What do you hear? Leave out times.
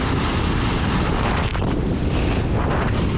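Wind buffeting the microphone, a loud steady rushing noise.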